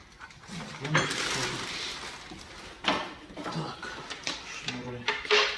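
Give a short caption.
Packaging being handled as items are packed into a cardboard box: rustling, clicks and knocks.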